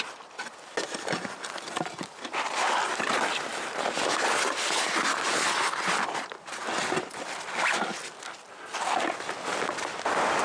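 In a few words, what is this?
cookware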